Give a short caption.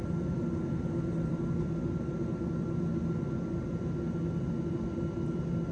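Steady roar of a Boeing 777-200ER in flight, heard from inside the cabin by the wing: the GE90 engines and the air rushing past the fuselage.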